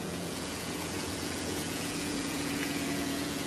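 Toyota Vios Limo ex-taxi's engine idling steadily, its hum shifting to a slightly higher tone about half a second in.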